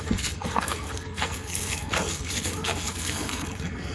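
Shallow water splashing and sloshing with light knocks as a plastic kayak is pulled and turned at the water's edge, over a steady low rumble.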